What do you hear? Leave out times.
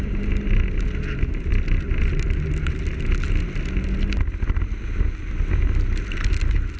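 Wind buffeting the microphone of a motorcycle-mounted camera while riding on a wet road, with the motorcycle engine's steady note running underneath.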